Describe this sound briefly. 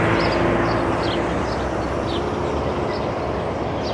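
Flying fox trolley rolling along its steel cable.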